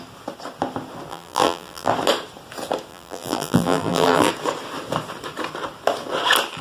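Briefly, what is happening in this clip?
Cardboard retail box being opened by hand.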